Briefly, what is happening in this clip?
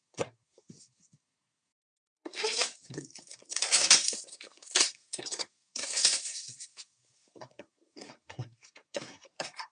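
Hands unwrapping and opening a sealed trading card box.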